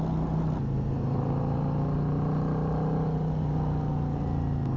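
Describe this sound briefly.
Harley-Davidson touring motorcycle's V-twin engine running under way, heard from the rider's seat.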